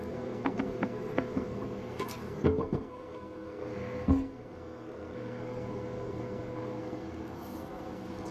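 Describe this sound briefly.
Light clicks and a few knocks of plumbing parts being handled, over a steady background hum.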